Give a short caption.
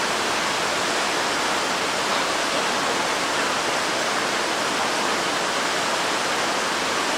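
Steady rush of river water pouring over a shallow weir or rapids.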